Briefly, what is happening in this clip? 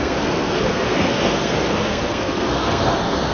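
Ocean surf breaking and washing in, a steady rushing noise.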